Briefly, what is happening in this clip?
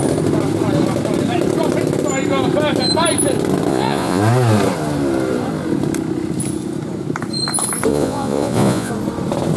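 Trials motorcycle engine working in bursts of throttle as the bike is ridden up and over boulders.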